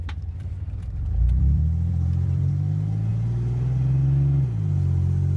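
Chevy S10 Blazer's 4.3-litre V6, heard from inside the cab, revving up about a second in, holding, then dropping back near the end. The owner suspects the engine has a bad exhaust leak.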